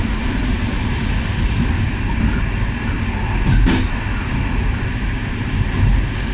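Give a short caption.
Passenger railway coach rolling along the track at speed, heard from the rear of the last coach: a steady rumble of wheels on rails with a few sharp clicks.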